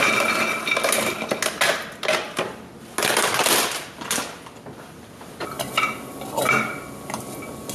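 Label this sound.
walnuts in pot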